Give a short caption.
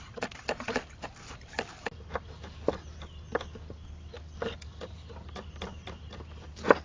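Knives chopping red chilies on a round wooden chopping board.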